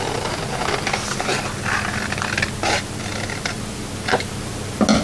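Scissors cutting through folded construction paper, a quiet papery scraping with a few short snips.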